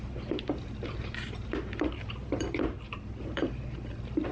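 Chopsticks tapping and clicking against a bowl and a plastic take-out container as noodles are picked up: about eight short, sharp clacks at irregular intervals.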